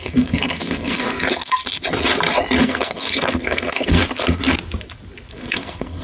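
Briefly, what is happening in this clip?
Close-miked eating: crunching bites and wet chewing of deep-fried, breaded food (cheese balls, fried chicken and cheese sticks dipped in ranch).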